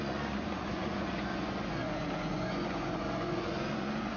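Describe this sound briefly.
Tracked armoured personnel carrier's engine running steadily as the vehicle drives forward at low speed.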